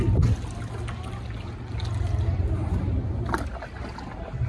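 Water trickling and lapping around a wooden gondola as it glides along a canal, with a single knock about half a second in.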